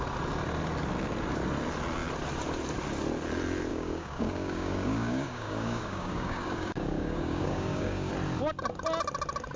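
Enduro dirt bike engine running under the rider, its revs climbing twice, about four and seven seconds in, as it rides a rough gravel track. Near the end the sound turns choppier and uneven.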